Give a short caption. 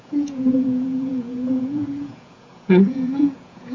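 A person humming a tune, holding notes that step up and down in pitch.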